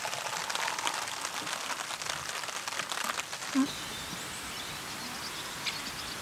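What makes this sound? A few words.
outdoor ambience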